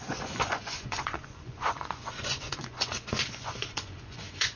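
Comic book pages being turned by hand: paper rustling and crinkling with crisp clicks, ending in one sharp snap about four and a half seconds in.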